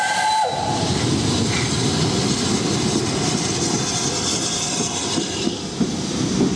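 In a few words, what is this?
steam train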